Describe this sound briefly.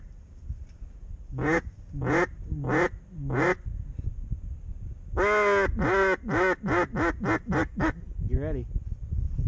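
Hunter blowing a mallard duck call, imitating a hen mallard: single quacks and short runs of quacks.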